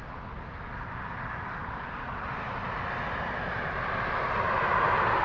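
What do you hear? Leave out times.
Jet engine noise from a Boeing 737-800 freighter's CFM56 turbofans as it taxis after landing: a steady rushing hiss that swells and fades several times over a constant low rumble.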